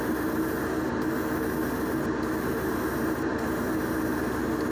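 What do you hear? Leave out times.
An airbrush spraying paint, its air hiss starting and stopping in short spells, over the steady drone of a motor that runs the whole time.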